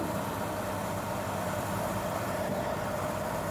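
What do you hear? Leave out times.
Caterpillar D6T XL crawler bulldozer's diesel engine running steadily under work.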